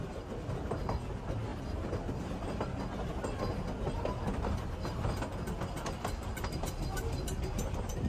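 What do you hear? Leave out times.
Puffing Billy's narrow-gauge steam train carriages rolling along the track.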